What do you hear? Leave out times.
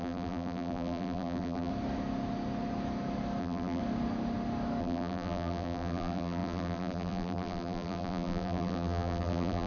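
ČD class 362 electric locomotive moving slowly toward the listener, its steady electrical hum and fan noise with several held tones growing gradually louder as it draws near.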